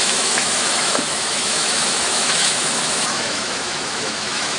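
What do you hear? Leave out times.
Beef burger patties sizzling on a flat-top griddle.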